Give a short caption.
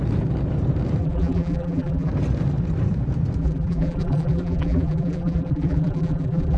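Pickup truck rolling down a gravel road, heard from inside the cab: a steady low rumble of engine and tyres on gravel, with a few faint clicks.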